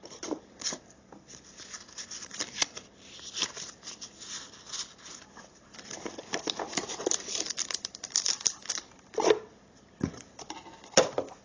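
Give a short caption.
Hands handling a cardboard trading-card box and its packaging: scattered taps and knocks of cardboard.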